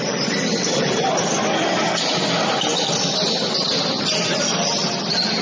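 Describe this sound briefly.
Basketball game play on a gym court.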